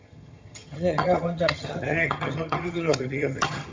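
A cleaver chopping goat meat on a wooden log chopping block: several sharp chops, the first about a second in. A voice talks in the background.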